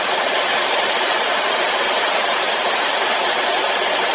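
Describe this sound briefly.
Counterfeit Dyson Supersonic-style hair dryer running with a steady rush of blown air.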